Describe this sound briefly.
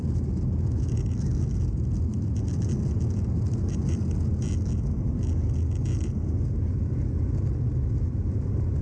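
Steady low rumble of a Boeing 737-800's cabin noise, engines and airflow, even in level throughout.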